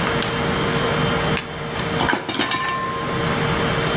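A metal spoon stirring and scraping a flour batter in a stainless steel mixing bowl. A few sharp clinks of spoon on bowl come about two to three seconds in, over a steady background hum that cuts out about one and a half seconds in.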